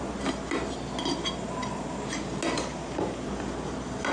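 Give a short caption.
Aluminium tube cake pan and a china plate knocking and clinking against each other and the counter as the plate is laid over the pan, the two are flipped together and set down to unmould the custard. A string of separate sharp knocks.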